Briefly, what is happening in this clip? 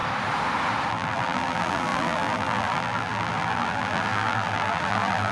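Outdoor ambience: a steady hum like distant traffic.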